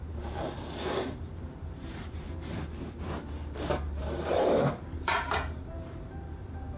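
Knife sawing through a loaf of bread with a crumbly streusel crust on a wooden cutting board: a few rasping strokes, the loudest about four and a half seconds in. Just after it, a couple of sharp knocks as the knife is put down.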